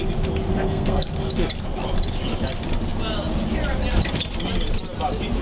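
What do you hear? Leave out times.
Cabin sound of a New Flyer D40LF transit bus under way, its Cummins ISL diesel engine and Allison B-400R automatic transmission running with steady road rumble.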